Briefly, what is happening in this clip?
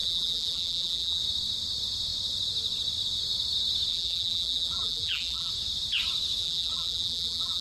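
A bird calling over a steady high drone of insects.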